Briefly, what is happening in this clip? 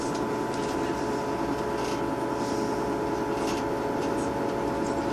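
Inside a Class 158 diesel multiple unit pulling away, its underfloor diesel engine and transmission running under power with a steady whine. Light clicks come now and then from the wheels running over pointwork.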